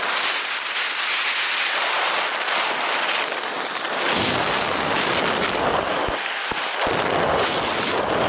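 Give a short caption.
Airflow buffeting the camera's microphone during a parachute flight.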